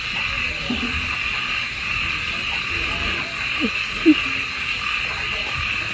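Steady high-pitched chorus of night insects, an even unbroken drone.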